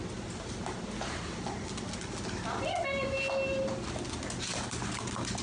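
Mostly a quiet room. About halfway through comes one drawn-out vocal sound, a short rise and then a held note, and near the end a few light taps.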